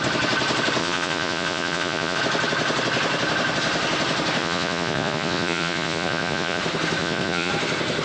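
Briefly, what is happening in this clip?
Steady background din of a busy open-air market: indistinct voices and the running of passing vehicle engines, with occasional small clicks and knocks.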